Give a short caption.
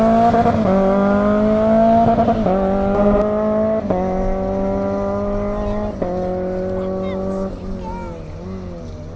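Rally car engines revving hard as the cars take a tight chicane one after another and accelerate away.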